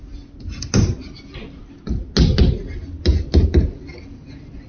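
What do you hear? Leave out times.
Writing by hand.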